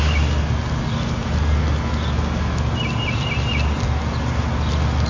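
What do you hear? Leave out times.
A steady low hum.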